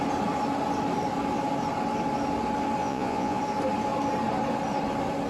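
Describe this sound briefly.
Pipe extrusion line running steadily: the motors and chain-track haul-off puller drawing an extruded plastic pipe give a continuous mechanical hum with a few steady whining tones.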